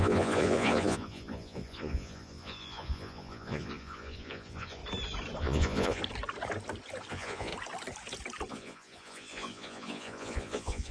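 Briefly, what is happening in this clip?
Canoe being paddled through thick lily pads: irregular paddle strokes and a dense swishing, crackling rush of vegetation dragging along the hull and paddle.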